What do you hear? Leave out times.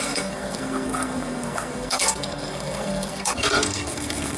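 A sheet-metal amplifier cover being scrubbed with a brush in a ceramic washbasin, clanking and knocking against the basin several times.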